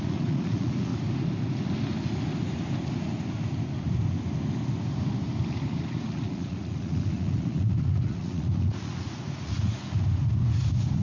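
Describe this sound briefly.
Sea waves breaking and washing over a rocky shore in a strong wind, with wind buffeting the microphone as a steady low rumble.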